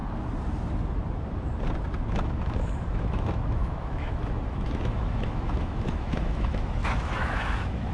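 Lime electric bike riding over cobblestones: a steady rush of wind on the microphone and road noise, with scattered rattles from the bumpy stones and city traffic around it. A brief hiss about six and a half seconds in.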